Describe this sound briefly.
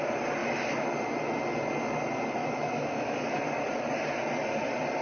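Hose-fed dog grooming dryer blowing forced air into a wet dog's coat: a steady rushing motor hum with a faint high whine, driving bulk water out of the fur.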